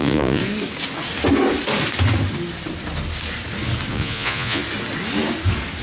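Room noise in a meeting hall: faint murmuring voices away from the microphones and a few short knocks or clicks, the loudest around one and a half seconds in.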